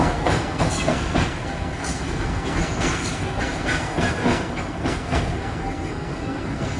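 Vintage Australian-built streetcar running through a tunnel, heard from inside the car: a steady rumble of wheels on rails with irregular clicks and clacks from the track.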